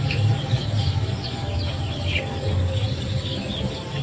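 Many short, high chirps, quick and overlapping, from small animals calling at night, over a low steady hum.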